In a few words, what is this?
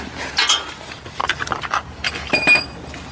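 metal tools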